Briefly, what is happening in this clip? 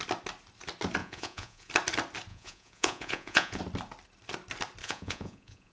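Deck of tarot or oracle cards being shuffled and handled.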